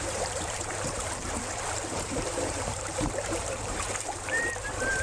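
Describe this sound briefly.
Open water splashing and sloshing as people in winter clothing swim through icy lake water among broken ice.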